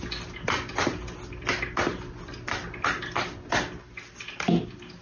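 A tarot deck being shuffled by hand: soft, irregular clicks and slaps of the cards against each other, about two a second.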